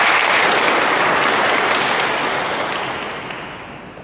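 Congregation applauding in a large stone cathedral: the clapping is loud for about half a second, then thins out and fades away over the next few seconds.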